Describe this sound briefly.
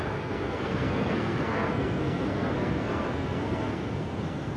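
Steady jet-engine noise of airliners on the airfield, from a landed airliner taxiing along the runway.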